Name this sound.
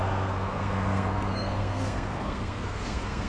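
bus engine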